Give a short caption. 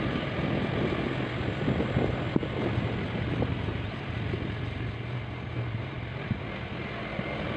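Small motorcycle engine running steadily while riding along a dirt lane, with wind buffeting the microphone.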